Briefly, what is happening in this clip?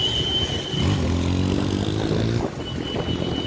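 Road vehicle noise with a continuous low rumble, typical of riding a motorbike or scooter along a road.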